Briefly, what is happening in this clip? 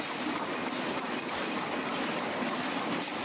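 Vintage stationary engines running together in a machinery hall: a steady, dense mechanical clatter of rapid ticks and knocks.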